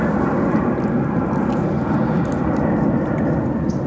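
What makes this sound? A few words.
engine noise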